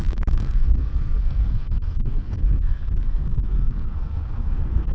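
Wind buffeting the microphone with a steady low rumble from riding a Cowboy electric bike along a rough, potholed road, with a couple of faint knocks.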